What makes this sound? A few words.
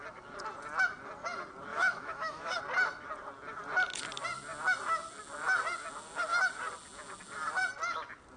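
geese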